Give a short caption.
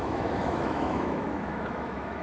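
Lockheed C-130 Hercules turboprop engines running on the ground during an engine test.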